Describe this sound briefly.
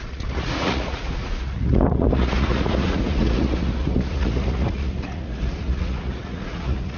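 Wind rushing over a skier's camera microphone while skiing, with skis scraping and swishing over chopped-up snow through turns.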